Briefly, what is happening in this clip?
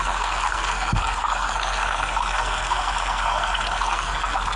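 Background white-noise track playing: a steady, even, watery hiss.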